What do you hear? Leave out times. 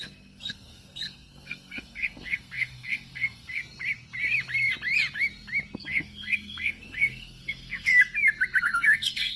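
White-rumped shamas singing: loud, varied whistled phrases that slide up and down, with short pauses between phrases.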